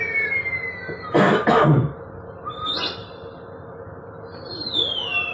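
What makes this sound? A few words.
bird call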